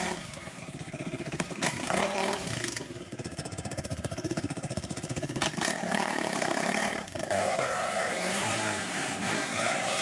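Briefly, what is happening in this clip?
Suzuki LTR450 quad's single-cylinder four-stroke engine revving hard and easing off again and again as it climbs a steep rutted dirt trail, with knocks and clatter from the machine over the ruts.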